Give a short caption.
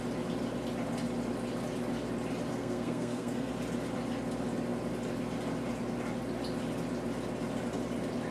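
Reef aquarium's pumps and water circulation: steady running water over a constant low hum.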